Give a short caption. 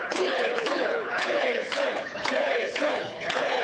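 Wrestling crowd in a hall shouting and yelling together, many voices overlapping, with claps scattered throughout.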